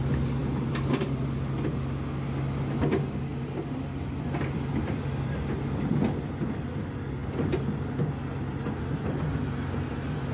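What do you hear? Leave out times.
Heavy diesel earthmoving machinery running steadily.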